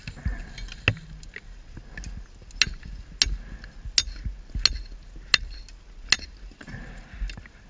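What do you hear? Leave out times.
Steel pry bar knocking against the steel of a sunken warship's door and bulkhead underwater.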